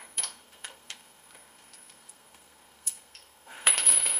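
Scattered faint metallic ticks and clinks of hand tools at the drain pan under a differential being drained, then a louder metallic clatter and scrape about three and a half seconds in.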